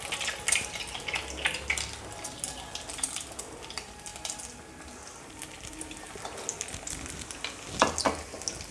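Egg-dipped bread parcels deep-frying in hot oil in a kadai: a steady sizzle full of small crackling pops, with one louder burst of crackling about seven and a half seconds in.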